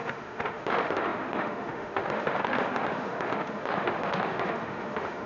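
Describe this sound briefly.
Fireworks display.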